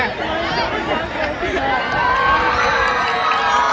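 A large crowd of students chattering and cheering, many voices overlapping, growing louder about halfway through.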